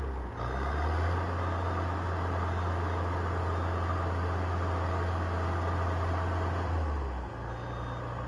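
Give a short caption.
The engine of a JLG 400S telescopic boom lift runs steadily while the boom is operated and raised.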